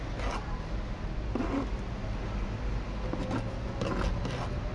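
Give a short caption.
A metal spoon scraping and tapping through damp coconut coir on a tabletop: a handful of short, soft scrapes and clicks, over a steady low background rumble.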